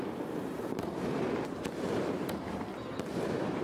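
Fireworks going off: a continuous dense crackling with sharp, louder cracks standing out every second or so.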